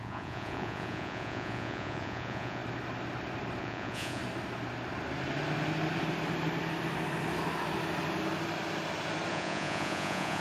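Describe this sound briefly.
Gillig Low Floor city bus with a Cummins ISL diesel drawing closer and idling.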